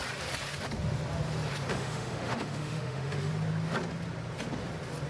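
A motor engine running steadily, with a few short knocks and scrapes about a second, two and a half seconds and four seconds in.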